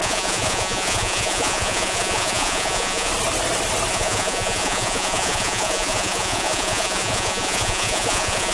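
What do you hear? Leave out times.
Water streaming and splashing down a steep rock face, a steady even noise.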